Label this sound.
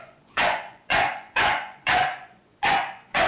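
dog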